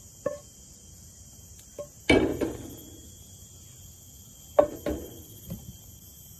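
A wooden spatula tapping and knocking against a frying pan and plate as food is scraped off: a few light ringing taps at the start, then two heavier knocks with a short clatter, about two and a half seconds apart. Insects chirr steadily behind.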